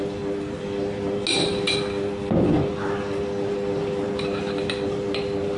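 Metal spoon clinking against kitchen bowls and containers while spices are measured out. Three sharp clinks come close together about a second in, followed by a few lighter ticks, over a steady low hum.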